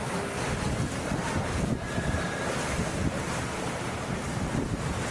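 Wind buffeting the microphone on a moving boat, over the steady rush of sea water along the hull.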